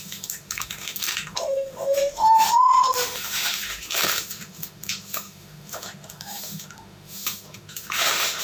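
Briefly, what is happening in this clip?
Brown paper and plastic wrapping crackling and rustling as bundles of bougainville cuttings are pulled apart and handled.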